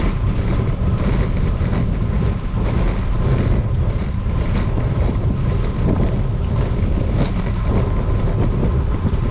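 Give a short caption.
Ride noise from a road bike in motion: wind rushing over the microphone and tyres rolling on rough asphalt, a steady low rumble with a few sharp clicks from bumps.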